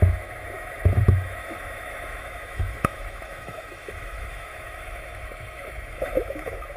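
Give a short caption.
Muffled underwater sound heard through a GoPro housing: a steady hum.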